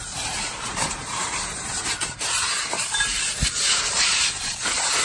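Paper towel rubbing over the Honda S2000's steel flywheel clutch face, wiping it dry after a brake-cleaner rinse: faint, uneven wiping strokes.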